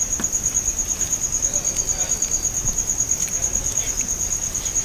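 A cricket's steady, rapidly pulsing high trill, faint, with a few soft clicks and scrapes of a spoon stirring thick haleem in a pot.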